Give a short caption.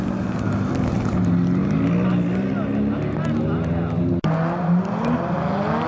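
Drift cars' engines revving hard, their pitch repeatedly swooping up and down as the cars slide around the circuit.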